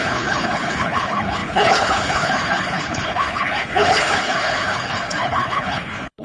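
High-pitched giggling laughter: a quick, unbroken string of short 'ha' sounds that cuts off abruptly shortly before the end.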